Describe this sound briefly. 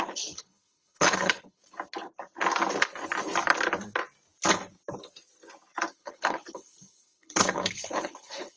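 Irregular rustling and clattering of small objects being handled and rummaged through close to the microphone, with a few sharp clicks.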